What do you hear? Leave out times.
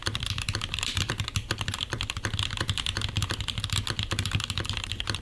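Continuous fast typing on a Rama M65-A custom mechanical keyboard, top-mounted with an aluminium plate, fitted with lubed 62 g C³ Tangerine v2 linear switches and GMK keycaps: a dense run of keystrokes with a few brief pauses and an occasional louder stroke.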